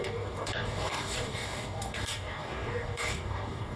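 Metal tuna cans being handled and their ring-pull lids pulled open: a handful of sharp metallic clicks and clinks, about five in four seconds.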